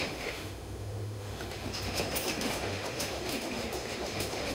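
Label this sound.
shaken jug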